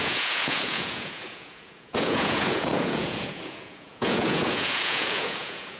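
Super Power "Burst Open" firework battery firing its aerial shells. The shots come about two seconds apart, each a sudden bang that fades out over about two seconds.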